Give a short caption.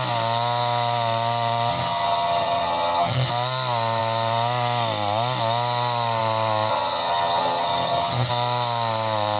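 A 58cc two-stroke chainsaw with a 20-inch bar runs at high revs while cutting, its pitch wavering under load.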